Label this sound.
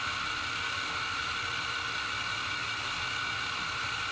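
milling machine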